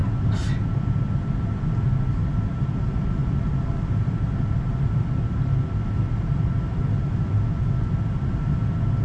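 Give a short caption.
Boeing 777-200ER engine and airframe rumble heard from inside the cabin.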